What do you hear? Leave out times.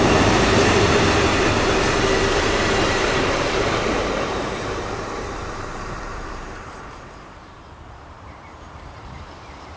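A works train of diesel locomotives hauling track machines, among them a DGS 92 N dynamic track stabiliser, passes close by: the engine hum and wheel-on-rail noise grow louder, peak and fade.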